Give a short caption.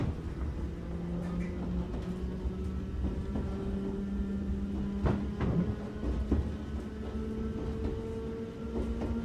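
Running sound inside an old-type JNR KuMoHa 61 electric car under power on an uphill grade.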